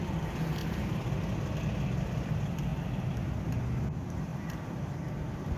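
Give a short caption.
Steady motor vehicle engine rumble that grows slowly louder.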